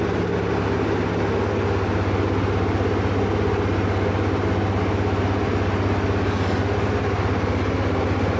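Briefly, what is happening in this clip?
Suzuki Lets 5's fuel-injected 49cc engine idling steadily, a low even hum.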